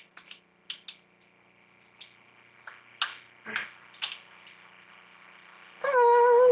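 Light clicks and taps of an eyeshadow palette's packaging being handled and opened. About six seconds in there is a loud, held, pitched vocal sound lasting about a second, the loudest sound here.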